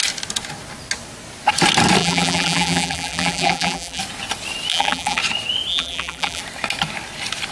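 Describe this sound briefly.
Handling noises from a bamboo-and-plastic-bottle trap being set: scattered light clicks and taps.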